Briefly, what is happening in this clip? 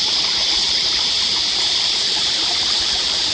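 Creek water running steadily, an even rushing flow without breaks.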